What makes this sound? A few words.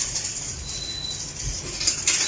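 ambience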